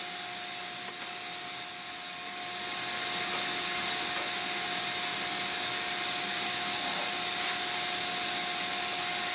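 Vacuum cleaner running steadily, its nozzle held at the open pellet-stove firebox to draw in the ash dust; a steady whine over an even rush of air, growing louder about two and a half seconds in.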